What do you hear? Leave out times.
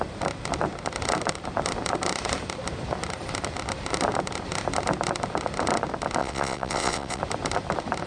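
A train running at speed, heard from on board: a steady rumble of wheels on rail with a rush of air.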